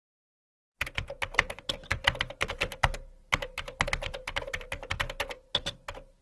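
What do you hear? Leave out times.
Typing on a laptop keyboard.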